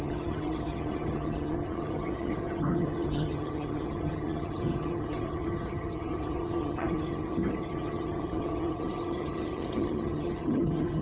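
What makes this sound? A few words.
spray gun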